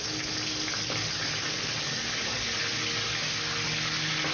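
Fresh curry leaves, pandan leaves and cinnamon sizzling noisily in hot oil in a steel wok as they are stirred, a steady dense hiss of frying.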